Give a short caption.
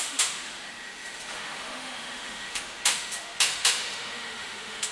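Manual hand-chain hoist being hauled.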